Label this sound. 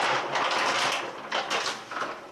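food topping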